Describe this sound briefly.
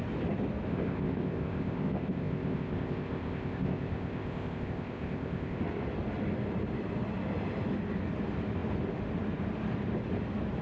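Cabin running noise of a JNR 113 series electric multiple unit under way: a steady rumble of wheels on rail with a low hum.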